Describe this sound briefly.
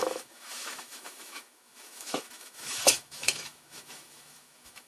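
Sheet-metal frame and LCD panel of a monitor being handled and taken apart: irregular clicks, clacks and short scraping rattles.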